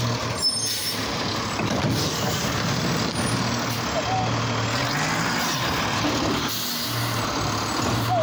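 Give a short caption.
Automated side-loader garbage truck's engine running, its revs rising and falling several times, with air-brake hisses and short, high squeals at intervals.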